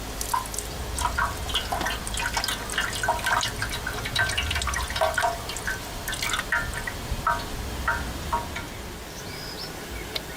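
Used engine coolant draining from a Honda CB500F's cooling system, dripping and splashing in irregular drops that thin out toward the end. There is one small click near the end.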